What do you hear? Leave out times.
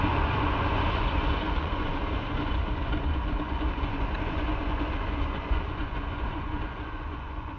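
Motorcycle riding on the road.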